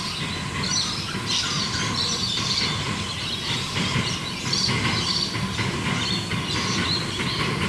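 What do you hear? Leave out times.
Birds chirping and calling again and again, over a low steady background noise.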